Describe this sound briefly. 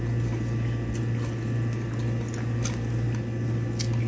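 Close-up eating sounds: scattered bites, crunches and wet chewing as someone eats fresh cucumber sticks and rice by hand. A steady low hum runs underneath.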